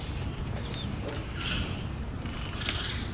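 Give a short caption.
A fire of dry brushwood catching and burning in an open clay hearth, with scattered sharp crackles. Birds chirp and cluck repeatedly over it.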